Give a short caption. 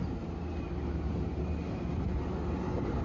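McNeilus automated side-loader garbage truck working its arm: the engine revs up and down with a whine that rises and falls as the hydraulics lift and dump carts, with scattered clanks.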